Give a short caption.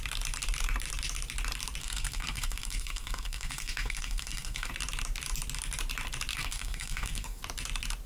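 Continuous typing on a gasket-mounted NESON Design 700E custom mechanical keyboard with an aluminium plate, lubed Cherry Nixie linear switches and PBT keycaps: a dense stream of key clacks. The typing stops briefly a few times.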